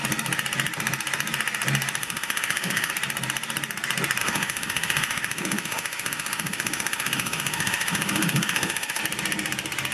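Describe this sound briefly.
Battery-powered Botoy ForceBot toy robots running, their motor-driven plastic gearboxes making a steady mechanical gear chatter.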